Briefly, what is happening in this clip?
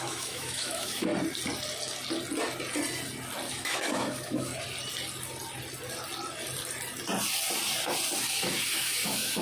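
Onion and tomato masala sizzling in oil in a non-stick pan, with a couple of light knocks.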